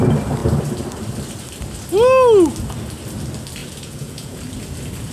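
Steady rain, with a low thunder rumble dying away over the first second. About two seconds in, a short, loud pitched cry rises and falls in pitch, the loudest sound here.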